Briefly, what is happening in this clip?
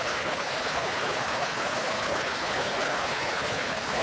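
Heavy rain falling in a steady, even hiss, with no single drops standing out.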